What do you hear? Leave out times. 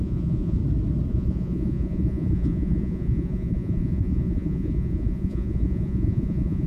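Steady low rumble of a Boeing 737 airliner's cabin on final approach: jet engines and airflow over the extended flaps, heard inside the cabin.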